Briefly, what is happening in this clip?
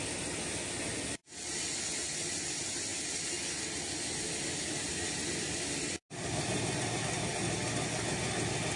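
Band sawmill running, with its blade cutting a long teak log on the carriage.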